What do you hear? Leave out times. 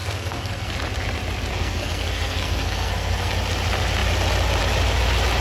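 Car moving on a wet road in the rain.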